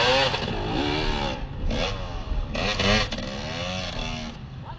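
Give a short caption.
Enduro motorcycle engines revving up and dropping back again and again as the bikes fight for grip in deep mud, a bike stuck with its rear wheel spinning while it is pushed free.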